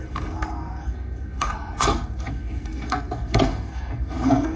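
Metal clicks and taps from fingers working the ring-pull tab on the lid of a large tin can, with one sharp, louder click about two seconds in.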